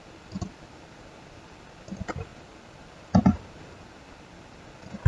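Scattered clicks of a computer mouse and keyboard as mesh vertices are picked and a face is filled. The loudest is a quick pair of clicks about three and a half seconds in.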